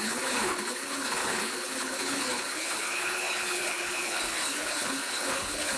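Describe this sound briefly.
Blendtec Total Blender with a WildSide jar running, blending whole carrots, leafy greens and fruit down to a green smoothie.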